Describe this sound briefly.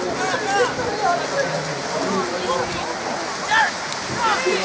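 Scattered distant shouts and calls from football players and spectators across the pitch, over a steady hiss.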